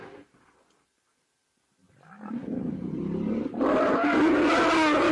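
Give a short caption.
African elephant trumpeting and roaring in alarm, startled by a lion.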